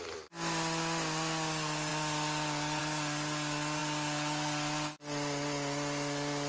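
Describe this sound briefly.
Poulan Pro 18-inch two-stroke chainsaw cutting into a log at high revs, its pitch dipping and recovering as the chain bites into the wood.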